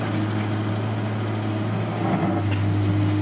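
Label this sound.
backhoe loader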